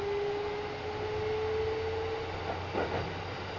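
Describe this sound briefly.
Kintetsu 1010 series electric train running, its motor whine rising slowly and steadily in pitch as it gathers speed, over a steady wheel-on-rail rumble.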